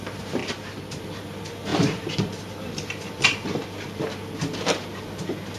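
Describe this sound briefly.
A small dog playing with rubber balloons: irregular soft bumps, taps and rubbing noises as it noses and pushes them about.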